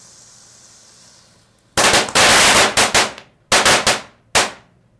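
Small Flashing Fountain firework hissing faintly as it burns, then from about two seconds in breaking into very loud crackling: rapid sharp pops in a few dense bursts, the last one near the fifth second. The crackling is the crackle effect at the end of the fountain's burn.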